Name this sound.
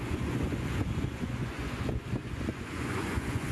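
ocean surf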